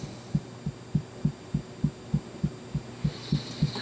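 Fingertips tapping on the collarbone point in EFT tapping: faint, soft, evenly spaced taps, about three a second.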